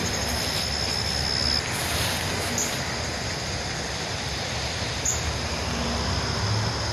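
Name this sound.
insect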